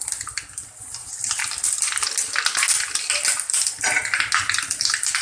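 Mustard and cumin seeds sizzling in hot oil in a kadhai, the mustard seeds crackling and popping. The pops grow denser and louder from about one and a half seconds in.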